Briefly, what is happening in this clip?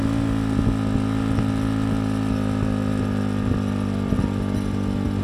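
Motorcycle engine running steadily under load while climbing a steep uphill road.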